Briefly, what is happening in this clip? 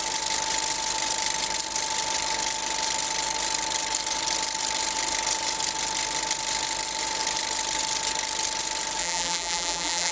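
A steady, loud, machine-like drone of dense noise with one constant high whine running through it, like a motor running.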